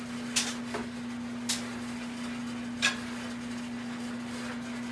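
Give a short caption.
A steady electrical hum with a few scattered light knocks and clinks of kitchen handling, as a nonstick skillet with cold oil is shifted on an electric coil burner.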